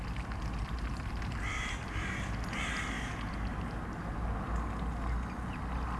Rue de la Fontaine Saint-Clair, Plesse, France - Juveline swans lapping
Juveline swans lapping water in the canal. Crow calls. Distant traffic and walkers voices.
Des cygnes juvéniles lapent la surface de l’eau. Cris de corbeaux. Bruit de trafic lointain et voix de promeneurs